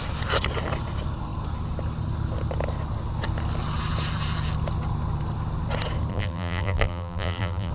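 150 hp outboard motor idling with a steady low drone, under passing patches of wind and water hiss and a few sharp knocks.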